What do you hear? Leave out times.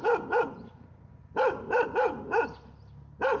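A dog barking over and over in quick runs of two to four barks, with short pauses between the runs and an occasional single bark.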